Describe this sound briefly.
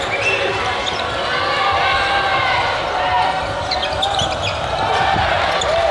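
Busy sports-hall ambience.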